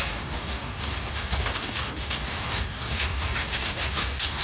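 A paper napkin pressed and rubbed over a page wet with spray ink, blotting off the excess: a few soft, irregular rustling rubs, the crispest about three seconds in.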